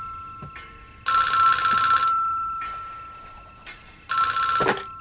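Push-button desk telephone ringing in bursts of about a second, the tone fading away between rings. The third ring is cut short about four and a half seconds in by a click as the handset is picked up.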